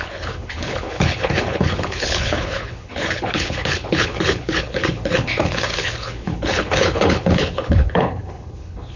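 Wire whisk beating thick cornmeal cake batter by hand in a plastic bowl: a fast run of scraping, clattering strokes, with a heavier knock near the end.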